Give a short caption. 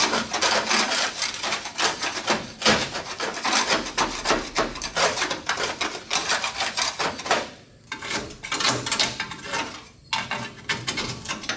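Metal putty knife scraping old dirt-caked tar off the painted steel inner fender of a 1974 Ford Bronco, in quick irregular strokes.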